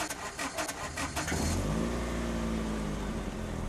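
Car engine cranked by the starter for about a second and a half, then catching and settling into a steady idle: the stalled engine starting again after being worked on.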